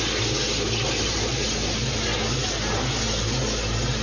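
Steady rushing outdoor noise with an uneven low rumble beneath, recorded beside burning railway passenger coaches.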